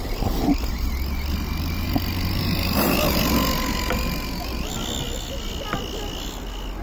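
JLB Cheetah brushless RC buggy driving through snow: the motor whine and the snow sprayed by its tyres swell as it passes close, loudest about three seconds in, then a thin high motor whine as it drives away. A few sharp ticks sound along the way.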